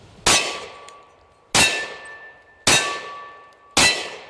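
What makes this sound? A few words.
pistol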